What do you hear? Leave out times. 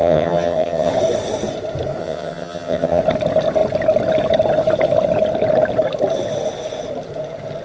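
Scuba diver breathing through a regulator underwater.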